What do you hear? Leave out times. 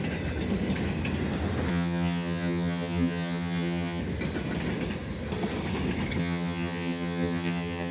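Cars of a mixed freight train rolling past: a steady loud rumble, with the wheels clicking over the rail joints.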